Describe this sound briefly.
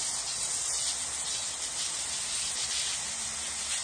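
Steady hiss of a plant-misting system spraying fine mist.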